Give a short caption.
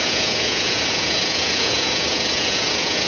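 Duct lift's winch running steadily as it raises a section of sheet-metal ductwork, a continuous mechanical noise with a faint high whine.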